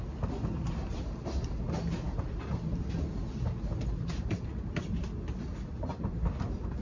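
Steady low rumble of a moving passenger train heard from inside the sleeper coach, with frequent irregular clicks and knocks from the wheels on the track and the carriage fittings rattling.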